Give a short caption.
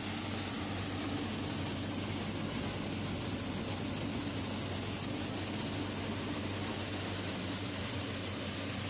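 Wheat cleaning machine running steadily on its electric motor while cleaning grain: a steady hum with a constant hiss over it.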